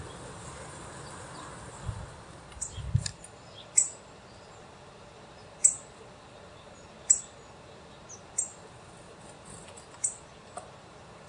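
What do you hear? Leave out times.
Songbird calls.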